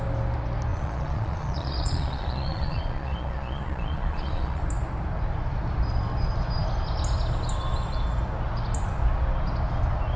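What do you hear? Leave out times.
Steady low rumble of distant highway traffic, with several birds singing and calling over it: repeated high chirps and short series of quick notes.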